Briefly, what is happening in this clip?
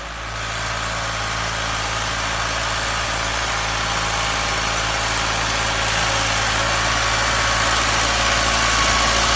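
Diesel tractor engines running steadily under load while pulling rotavators through dry soil: a Ford 4610 three-cylinder and a Massey Ferguson 385 four-cylinder.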